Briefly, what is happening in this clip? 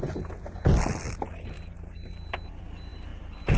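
Several knocks and thumps around a stopped car.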